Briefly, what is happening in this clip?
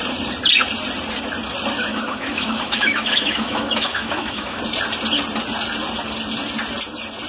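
Budgerigars in an aviary giving scattered short chirps, with a few sharper calls or clicks standing out, over a steady background hiss.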